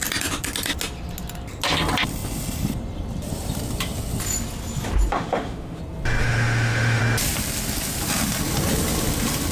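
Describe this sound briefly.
Cooking sounds in short cuts: a few clusters of clinks and knocks from handling the meat.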